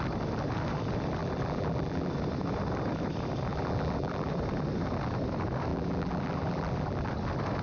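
Steady wind rush buffeting the microphone of a camera on a sport motorcycle riding at road speed, with the bike's engine and road noise running beneath.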